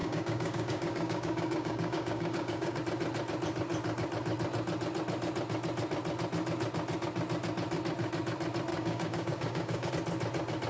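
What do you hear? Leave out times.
CNY E960 sewing-embroidery machine stitching an embroidery design: the needle runs at a rapid, even pace with a steady motor hum.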